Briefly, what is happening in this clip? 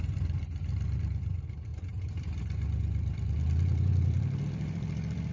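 Lifted mega truck's engine revving hard under load as it drags an evergreen shrub out by the roots on a chain.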